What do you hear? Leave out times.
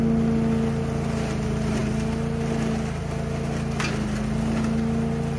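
Billy Goat trailer-mounted truck-loader leaf vacuum running steadily as it sucks leaves up its hose, with scattered sharp clicks.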